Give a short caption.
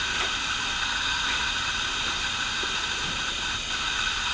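Steady hiss of a quiet room and the recorder's own noise, with a few faint ticks.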